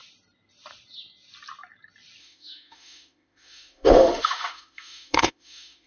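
Water from a small cup splashing into an aluminium pot, with faint drips at first and one short, louder splash about three and a half seconds in. A sharp click follows near the end.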